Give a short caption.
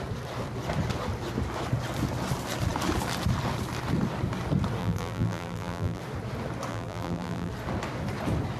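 A ridden horse's hooves striking loose dirt arena footing in a quick, uneven run of hoofbeats as it moves around the ring.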